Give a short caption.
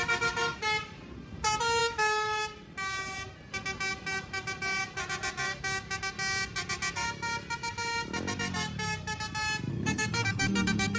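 Bus's telolet Basuri horn playing a tune.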